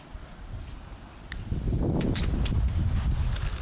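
Low wind rumble on the microphone, building about halfway through and loudest in the second half. A few small, sharp clicks come around the middle as the GoPro Hero 9 camera is handled.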